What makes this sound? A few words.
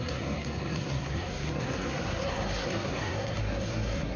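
arc welding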